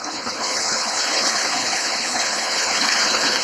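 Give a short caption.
Battered chicken pakoda pieces deep-frying in hot oil in a kadai.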